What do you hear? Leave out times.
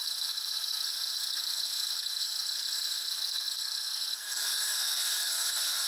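Router spindle of a small CNC gantry mill running at high speed while milling an aluminium workpiece.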